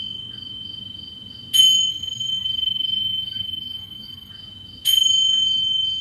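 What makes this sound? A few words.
tingsha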